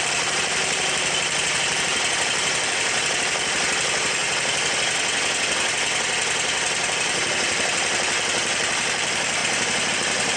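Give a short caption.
Stuart triple expansion model steam engine running on compressed air during its running-in, a fast, even beat of exhaust and moving parts with a strong hiss.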